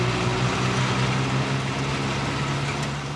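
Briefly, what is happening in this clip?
Rushing water of rapids.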